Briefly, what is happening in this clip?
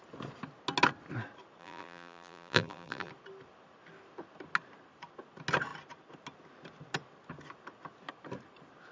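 Irregular clicks and knocks of a screwdriver prying and scraping at the stubborn retaining clip of a brake light switch on the brake pedal bracket, under the dash of a 1998 Chevy S10; the clip does not come out.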